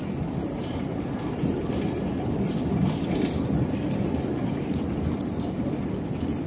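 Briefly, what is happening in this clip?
Food cooking in a closed, lidded pot: a steady low bubbling with scattered small pops and crackles.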